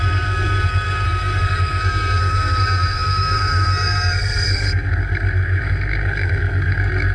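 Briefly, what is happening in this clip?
Evinrude E-TEC G2 150 HO two-stroke outboard running steadily at low speed.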